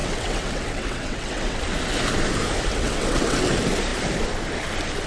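Waves breaking and washing against the jetty's rocks, with wind on the microphone.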